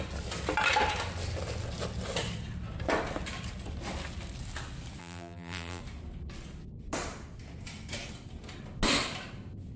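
Plastic wrapping crinkling and rustling as bandsaw parts are unwrapped and handled, among a string of knocks and clatter from parts being moved and set down. The loudest clatter comes about a second in and again near the end.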